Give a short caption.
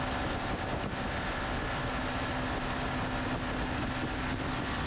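Mini jet boat's engine running steadily at speed.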